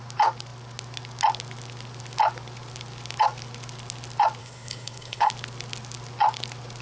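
Steady ticking, one soft tick about every second, over a constant low hum and faint scattered crackle.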